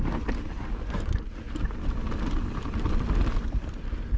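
Downhill mountain bike descending fast over a rough dirt trail: tyre noise and a steady rumble of wind on the microphone, with many quick rattles and clicks from the bike over the bumps.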